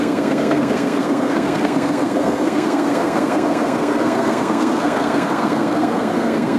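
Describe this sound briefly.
10.25-inch gauge miniature railway train on the move, heard from an open passenger carriage: a steady rumble of carriage wheels running on the rails.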